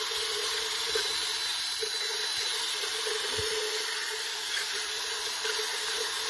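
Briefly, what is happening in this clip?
Power drill spinning a 20-gauge gun-cleaning wire bore brush inside a turtle carapace, scrubbing out dried skin, rot and dirt.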